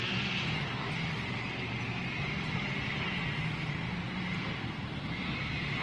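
Steady highway traffic noise: a continuous hum of passing vehicles with a low rumble underneath.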